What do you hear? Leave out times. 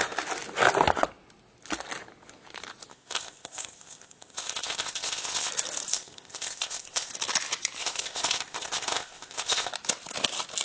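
Plastic wrapper of a trading-card pack crinkling and tearing as the pack is opened, in bursts of crackling with short pauses.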